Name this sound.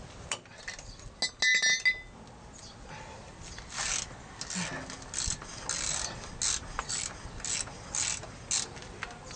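ratchet wrench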